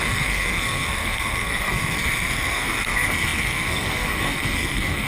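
Steady rush of water and spray along the hulls of a Hobie 21SE catamaran sailing fast through chop.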